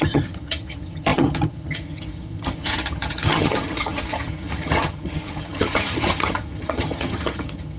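Handling sounds: a few knocks as items are set down, one louder thump about a second in, then the crinkling rustle of a plastic shopping bag being rummaged through.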